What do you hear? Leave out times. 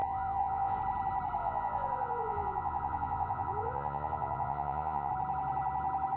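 Fire engine sirens sounding together on an emergency response: a fast-warbling siren over a steady tone.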